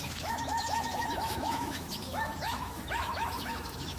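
Small dogs play-fighting, with quick runs of short, high-pitched yips, about eight a second at first, then scattered ones.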